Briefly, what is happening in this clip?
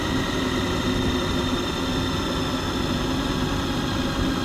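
Honda Gold Wing touring motorcycles riding in a group: steady engine hum with road and wind noise.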